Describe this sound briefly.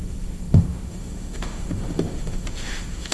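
Paper and cardstock being handled on a craft table.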